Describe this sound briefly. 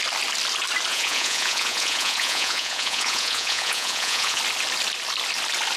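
Duck curry cooking in a pan, a steady bubbling sizzle made of many fine crackles.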